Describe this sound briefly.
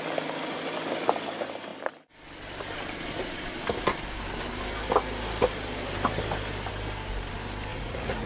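Jeep Wrangler Rubicon crawling slowly over rocks: a steady low engine note under scattered crunching and clacking of stones beneath the tyres, growing louder as it nears.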